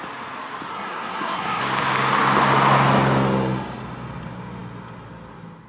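A Nissan 350Z's V6 driving past: engine note and tyre noise swell as it approaches, peak about two and a half seconds in, then fade away as it recedes.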